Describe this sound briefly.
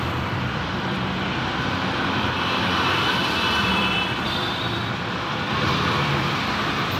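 Steady road traffic, with motorcycles, scooters and auto-rickshaws running past close by. Brief high-pitched tones sound now and then.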